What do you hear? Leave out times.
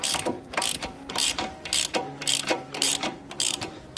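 Socket ratchet clicking in short runs while working the front brake caliper bolts.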